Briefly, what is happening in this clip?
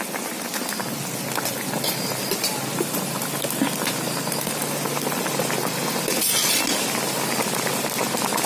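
Curry boiling and sizzling in an iron kadai, a steady bubbling hiss. Several louder spluttering bursts come through it.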